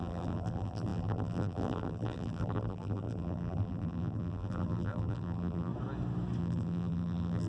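Engine drone and road noise heard from inside a moving vehicle's cabin: a steady low hum that settles into an even pitch toward the end.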